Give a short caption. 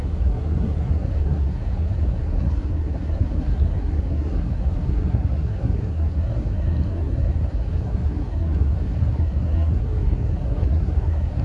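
Steady low rumble of a jet airliner's cabin in flight: engine and airflow noise heard from inside the cabin, even and unbroken.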